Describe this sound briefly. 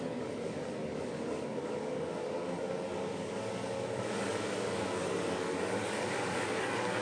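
A pack of tuned four-stroke underbone racing motorcycles, up to 150 cc, revving together, many engine notes overlapping.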